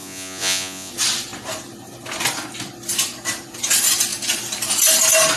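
Kitchen utensils clinking and scraping against dishes in a string of irregular knocks about a second apart, busiest and loudest in the last two seconds.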